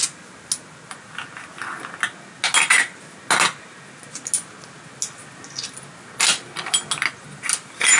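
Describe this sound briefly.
Small metal parts of an ABU Ambassadeur 4600 CA baitcasting reel clinking and clicking as they are handled and set down during disassembly, in separate sharp taps.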